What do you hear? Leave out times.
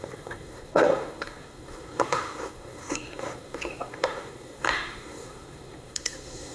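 Plastic speaker pod and its bolts being handled and fitted into a motorcycle inner fairing: irregular clicks, taps and scrapes, with a few sharper knocks.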